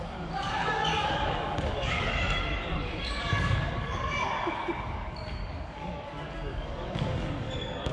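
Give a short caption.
Players and a coach shouting, echoing in a large sports hall, with the thuds of a futsal ball being kicked and bouncing on the wooden floor.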